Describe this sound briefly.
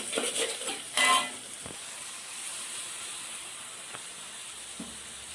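Cabbage, chili paste and tomato sauce sizzling in a steel wok while a metal spatula stirs and scrapes the pan, with a few sharper, louder scrapes along the way.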